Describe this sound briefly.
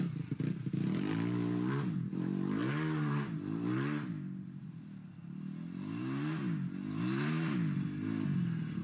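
2012 Kawasaki KX250F single-cylinder four-stroke motocross bike with an FMF 4.1 exhaust, revved up and down over and over while spinning its rear wheel in snow.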